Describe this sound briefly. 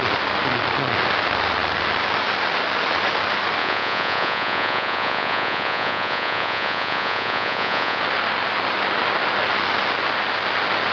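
A steady, even hiss that does not change in level, with no separate drops, knocks or tones in it.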